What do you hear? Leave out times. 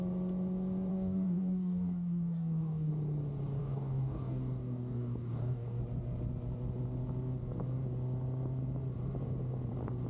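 Kawasaki ZX-6R inline-four engine heard from the bike while riding: a steady cruising note that dips briefly.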